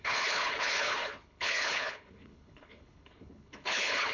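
Electric hand blender with a whisk attachment whipping milk and cheesecake mix in a pot, run in short bursts of about half a second to a second. It stops for nearly two seconds in the middle and starts again near the end.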